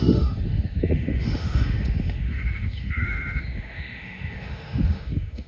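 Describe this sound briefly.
A flock of sheep bleating, several wavering calls overlapping one after another, over a steady low rumbling noise.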